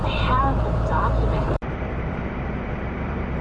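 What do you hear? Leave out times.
Steady engine and road noise heard inside a semi-truck cab.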